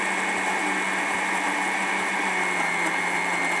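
Countertop blender running steadily at full speed with a constant high whine, puréeing a thick avocado and sour cream mixture until smooth.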